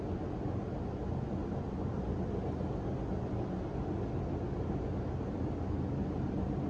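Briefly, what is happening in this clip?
Running noise inside a new CRRC-built MBTA Orange Line subway car at speed: a steady low rumble of wheels on rail.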